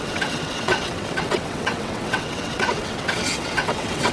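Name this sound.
ticking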